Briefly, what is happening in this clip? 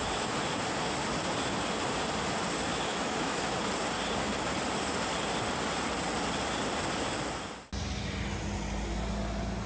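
Shallow mountain stream rushing over rocks in white-water riffles, a steady hiss of water.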